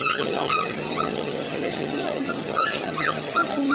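Puppies giving a string of short, high-pitched cries, roughly two a second, over people talking.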